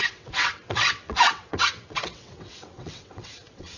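A cleaning cloth rubbed over a rubber stamp and a silicone stamping mat to wipe off ink. There are about six quick wiping strokes in the first two seconds, then fainter rubbing.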